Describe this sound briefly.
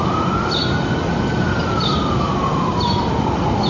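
Emergency vehicle siren in its wail mode.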